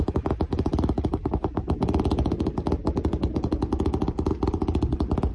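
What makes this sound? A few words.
firework cake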